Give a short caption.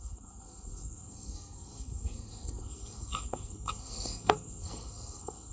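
Hands pressing and stretching pizza dough on a floured wooden cutting board: soft thumps and rubbing, with a few light clicks.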